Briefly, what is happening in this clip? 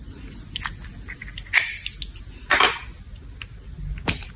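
Small glass nail polish bottles and their plastic caps being handled and set down: scattered clicks and knocks.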